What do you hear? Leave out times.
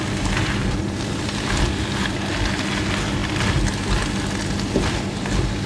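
Cabbage and luffa sizzling in a hot non-stick wok as they are stirred and tossed with a silicone spatula, with light crackling and soft scraping of food against the pan.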